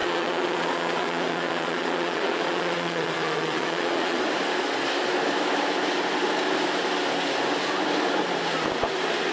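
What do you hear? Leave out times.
Motorboat engine running at speed while towing inflatable tubes, its pitch dipping and recovering a few times, under the steady rush of churned water from the wake and wind.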